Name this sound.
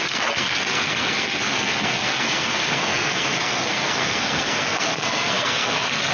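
creek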